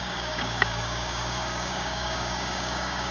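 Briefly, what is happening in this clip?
Kubota tractor's diesel engine running steadily under way, growing gradually louder as the tractor comes closer, with a few light knocks.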